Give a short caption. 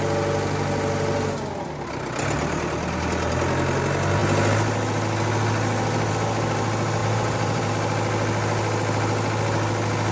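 Tractor engine idling steadily.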